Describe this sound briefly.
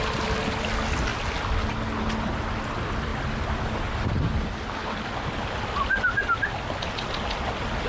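Steady rush of a swollen creek running over rocks.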